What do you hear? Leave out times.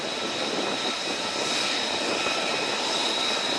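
F-35 Lightning II fighter jets taxiing in formation, their engines running with a steady high turbine whine over a broad jet rush.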